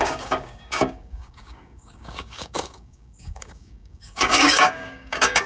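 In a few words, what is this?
bumper tube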